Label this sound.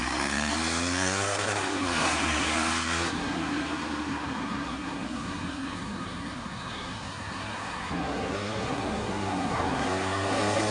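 motorcycle exhaust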